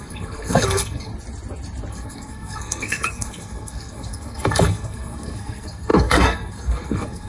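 Soaked dried chiles being moved from a bowl into a plastic blender jar: three short wet plops and knocks, the loudest a little after six seconds, over a quiet room.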